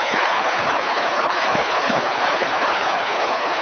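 Steady hiss of ocean surf washing onto a sandy beach, with a little wind on the microphone.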